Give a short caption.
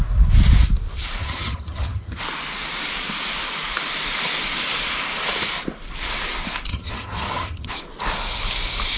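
Aerosol spray paint can hissing in long sprays, cut by several brief pauses as the nozzle is released.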